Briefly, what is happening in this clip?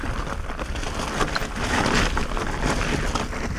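Mountain bike rolling downhill over rough trail: tyres on the ground, many small knocks and rattles from the bike over bumps, and wind on the microphone. It grows louder as the bike picks up speed.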